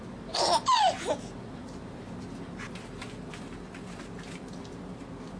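Three quick, high-pitched squealing calls, each falling in pitch, about half a second in, then a few faint taps.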